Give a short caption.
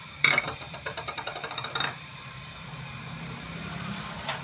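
Peeled garlic cloves clicking and rattling in a small ceramic dish as they are tipped out onto fish in a pan.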